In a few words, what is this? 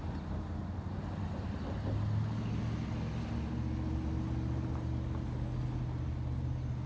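diesel locomotive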